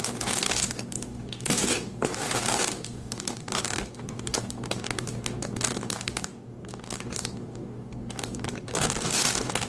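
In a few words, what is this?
plastic bag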